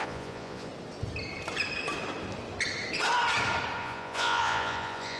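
Badminton doubles rally: sharp racket strikes on the shuttlecock about once a second, with short squeaks of shoes on the court mat, ringing in a large arena hall.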